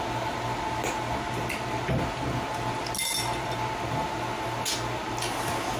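A few light knocks and clinks of dishes and utensils on a table, about a second apart, the one about three seconds in ringing briefly. A faint steady hum lies under them.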